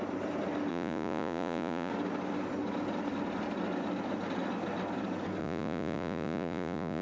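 Compact rice mill with rubber husking rollers running steadily while husking paddy into brown rice: an even mechanical whir with a steady hum underneath.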